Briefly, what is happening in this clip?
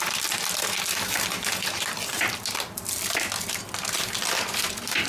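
Plastic bag of almonds crinkling as the nuts inside are crushed by hand.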